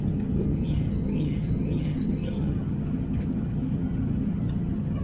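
A songbird singing a quick high phrase of two or three notes, repeated about four times in a row, then starting again near the end, over a steady low hum.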